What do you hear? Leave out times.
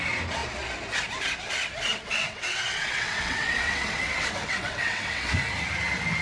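A toy truck's small electric motor whining steadily.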